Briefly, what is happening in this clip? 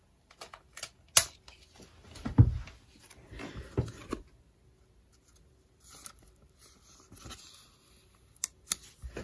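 Trading cards being handled and sleeved: soft sliding and rustling of card and plastic, with a few sharp clicks.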